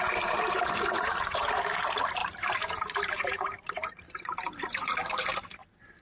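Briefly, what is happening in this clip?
Water poured from a plastic basin into a tub pond, splashing and gurgling into the water surface as the fish are tipped in.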